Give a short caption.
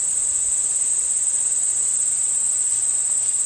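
Steady, high-pitched insect chorus, unbroken and even in level.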